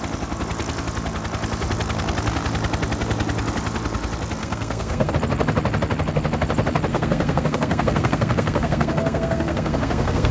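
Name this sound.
helicopter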